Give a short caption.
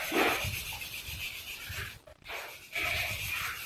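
Pencil shading on drawing paper: repeated short strokes of graphite rubbing across the sheet.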